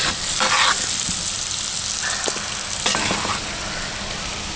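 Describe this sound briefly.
Potatoes, onions and bacon sizzling in a hot cast iron skillet, a steady hiss, with scattered light clicks and taps of metal tongs and utensils as food is served.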